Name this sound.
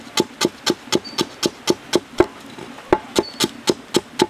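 knife chopping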